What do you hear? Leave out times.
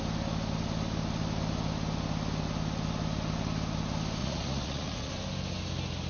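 Antique circular sawmill sawing a pine log.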